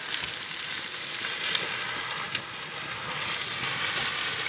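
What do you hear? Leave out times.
Knocks and clatter of plastic containers being set out and handled on a folding table.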